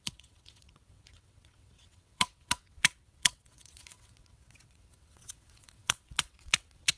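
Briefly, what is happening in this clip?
Walnut shells cracking and snapping as they are broken apart by hand to free the kernels: sharp dry cracks coming in four quick runs of three to five.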